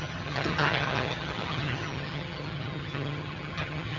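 Kobelco crawler excavator's diesel engine running steadily at idle with the arm held still, a low even hum, with a brief louder rushing noise about a second in.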